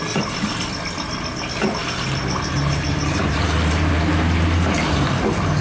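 Kitchen knife slicing a squid tube into rings on a wooden cutting board, the blade tapping the board a few times. Underneath, a steady background noise with a rapid high-pitched pulsing in the first half and a low rumble that swells in the middle and fades.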